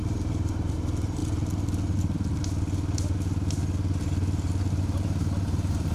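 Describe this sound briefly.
A group of motorcycles running steadily at low speed close by, their engines making a continuous drone, with a few faint sharp ticks over it.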